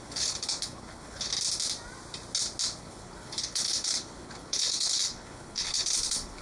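Thin pocket-knife blade scraping the inside of a river cane arrow shaft's mouth as the cane is turned, reaming out the socket to thin its wall for a friction-fit foreshaft. It comes as a series of short rasping strokes, roughly one or two a second.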